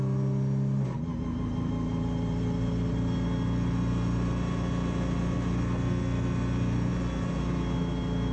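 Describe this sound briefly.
Sprint Race Camaro race car's V6 engine heard from inside the cockpit, running hard at a steady high pitch.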